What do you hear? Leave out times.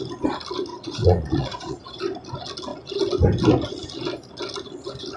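Corrugated-board pasting machine running, its rollers whirring and scraping steadily.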